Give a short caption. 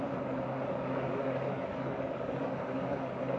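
Steady hum and rushing noise of riding a bicycle along a road.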